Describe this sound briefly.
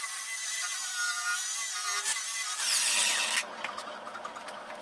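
Cordless angle grinder with a flap disc grinding the cutting edge of a steel mower blade, sharpening it. It runs in several bursts with quieter gaps between them.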